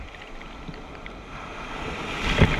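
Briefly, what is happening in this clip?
Ocean waves and sea water washing around.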